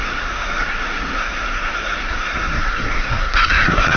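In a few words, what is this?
river rapid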